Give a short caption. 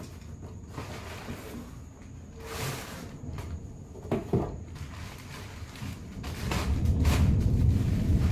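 Handling of a cardboard gift box: a few sharp knocks of the box and its flaps and a short swish as a wrapped ornament is pulled out.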